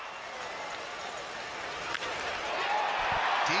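Baseball bat striking a pitch: one sharp crack about two seconds in, over steady stadium crowd noise that swells in the following second as the ball is driven to center field.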